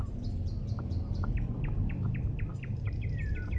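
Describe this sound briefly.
Small birds chirping.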